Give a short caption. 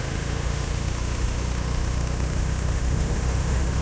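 Wind rushing loudly over the microphone on a moving Royal Enfield motorcycle, with the engine's low steady running underneath.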